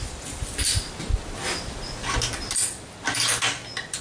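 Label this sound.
rifle action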